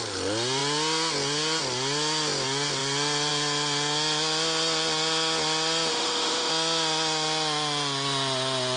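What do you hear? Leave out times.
Poulan Pro two-stroke chainsaw being pull-started: a few short pulls.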